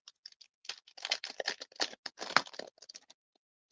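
Stiff plastic packaging of a sealed die set being handled: a quick run of small crinkles and clicks, stopping shortly before the end.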